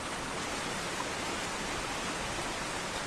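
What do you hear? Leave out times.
Steady, even rush of running water.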